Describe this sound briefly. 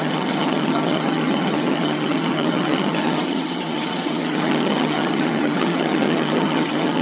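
Cotton waste recycling machinery running: electric motors, belt and gear drives and a blower fan make a steady mechanical drone with a constant hum.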